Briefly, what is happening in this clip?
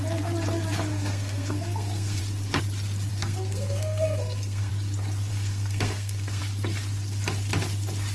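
Ingredients frying in hot oil in a pan.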